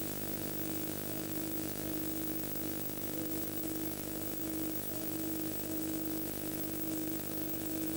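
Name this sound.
drone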